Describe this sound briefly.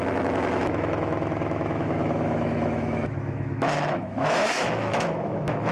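Ford Mustang GT's V8 idling steadily at the exhaust.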